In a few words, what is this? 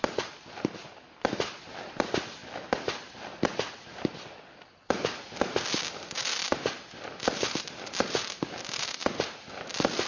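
fireworks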